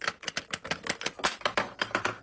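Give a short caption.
Rapid, dense clicking and tapping of plastic lipstick tubes and long fingernails against clear acrylic makeup organizers as lipsticks are handled and set in place.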